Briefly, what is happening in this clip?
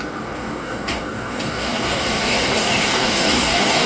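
Accucraft large-scale model of a Pennsylvania K4 4-6-2 locomotive running along its track, its wheels and drive making a steady rolling rumble with a faint whine. The sound dulls as the engine runs off into the distance and grows louder again as it comes back.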